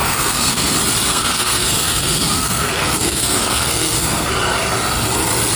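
Garden hose spraying water through an air conditioner condenser coil, a steady hiss of spray rinsing loosened dirt and foam cleaner out of the fins.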